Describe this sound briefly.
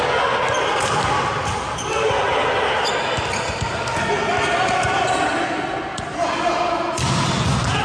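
Volleyball rally in a large, echoing gym: the ball is struck with sharp slaps.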